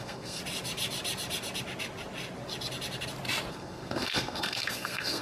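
Sakura brush pen tip scratching across sketch paper in quick, short strokes as it fills in a solid black area. About four seconds in comes a cluster of louder, sharper scratches.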